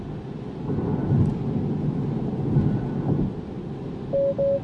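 Tesla Model 3 cabin at highway speed in heavy rain, with a steady low rumble of tyres on the wet road and rain on the car. Near the end come two short, loud beeps of the same pitch: the car's chime for a brief warning message, taken by the driver for a keep-hands-on-the-wheel reminder.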